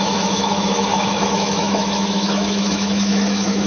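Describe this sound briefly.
Siemens WD14H420 washer-dryer running a wash programme: a steady hum with running water inside the machine.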